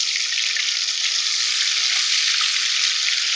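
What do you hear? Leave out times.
Damp soaked green gram (whole moong beans) in a wire-mesh strainer deep-frying in hot oil.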